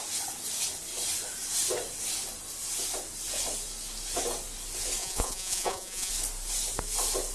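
Metal spoon stirring and scraping a thick dal-and-masala mixture around an aluminium kadhai in repeated strokes, with two sharp clicks of the spoon against the pan in the second half.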